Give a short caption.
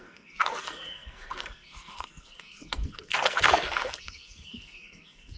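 Water splashing and sloshing around a plastic kayak while a hooked bass is fought to the side of the boat, with scattered knocks.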